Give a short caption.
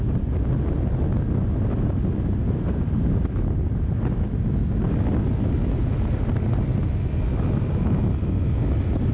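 Heavy, steady wind noise on the microphone of a Honda RS150R motorcycle being ridden at speed.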